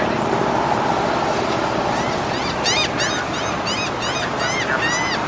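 A bird calling in a rapid series of about ten short, high, squealing notes, roughly three a second, starting about halfway through, over steady boat and wind noise.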